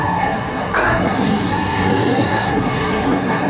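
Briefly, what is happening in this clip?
Kintetsu Ise-Shima Liner limited express train running slowly, heard from inside the front of the train: a steady low rumble with a few sharp clicks.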